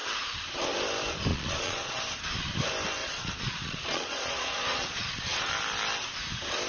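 Corded electric chipping hammer with a chisel bit, running continuously while it chips plaster and masonry at the base of a wall. Its pitch wavers as the bit bites into the wall.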